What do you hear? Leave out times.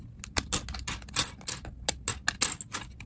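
Plastic LEGO bricks being pulled apart by hand and dropped onto a pile of loose pieces.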